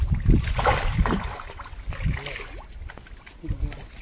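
Muddy water sloshing and splashing inside a bamboo plunge-basket fish trap as hands grope around in it for fish, in irregular bursts that are busier in the first second and a half and quieter after.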